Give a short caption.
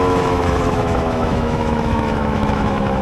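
2020 Yamaha R1M's crossplane inline-four engine at racing speed, heard on board. The revs climb and fall over and over as it is shifted through the gears and eased for corners.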